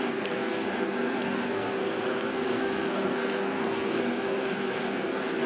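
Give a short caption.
Steady machine hum with one constant low tone.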